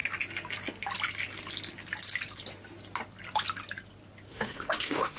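Shallow bath water splashing and dripping in a plastic tub as hands scoop it over a small wet puppy, in small irregular splashes.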